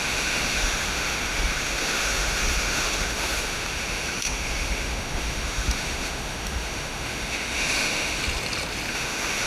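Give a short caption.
Sea water washing and lapping against shoreline rocks, with wind rumbling on the microphone.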